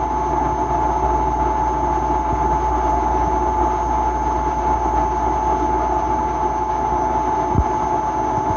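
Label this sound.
hum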